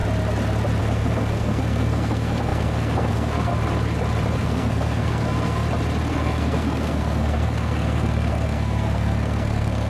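Small crawler bulldozer's diesel engine running steadily under load as its tracks churn through deep, soft peat mud.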